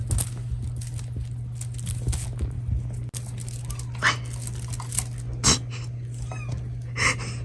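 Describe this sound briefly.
British Shorthair kittens mewing.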